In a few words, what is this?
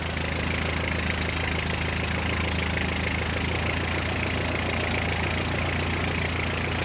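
aircraft engine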